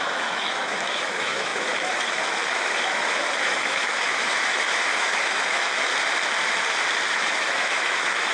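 A large audience applauding steadily, an even round of clapping in response to a comedian's joke.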